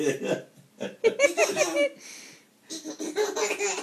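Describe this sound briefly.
Baby laughing in repeated bursts of high-pitched giggles, ticklish laughter at a cat licking its toes.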